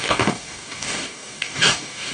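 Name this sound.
footsteps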